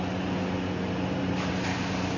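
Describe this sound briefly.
Vertical pillow-pack form-fill-seal machine running while it packs cooking oil into sachets: a steady mechanical hum.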